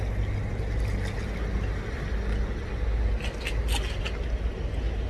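Low, steady rumble of wind buffeting the phone's microphone, with a few light clicks and taps between about three and four seconds in.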